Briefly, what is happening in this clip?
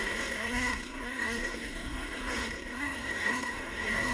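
Dirt bike engine heard from on the bike, revving up and down with the throttle over a rough trail, its pitch rising and falling constantly.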